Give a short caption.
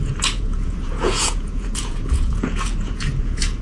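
A person eating close to the microphone: chewing and biting.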